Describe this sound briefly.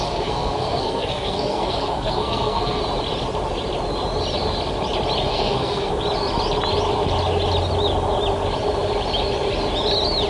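Many small birds chirping throughout.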